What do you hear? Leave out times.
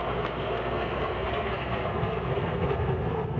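Jet engine roar from four military jets flying over in formation.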